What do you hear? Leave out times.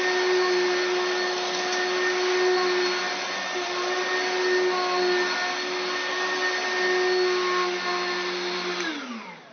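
Vacuum cleaner running steadily while pushed over carpet.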